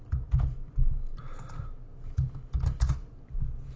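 Computer keyboard typing: an irregular run of key presses, each a short click with a dull thud.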